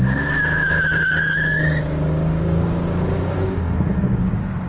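Full-throttle launch of a 2001 Buick Regal LS with traction control switched off: its 3.8-litre V6 revs up and the front tyres squeal for about two seconds as they spin. The engine then keeps pulling, rising in pitch as the car accelerates.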